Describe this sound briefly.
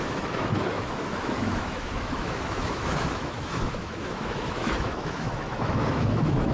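Sea waves surging and washing against the rocks below, with wind buffeting the microphone.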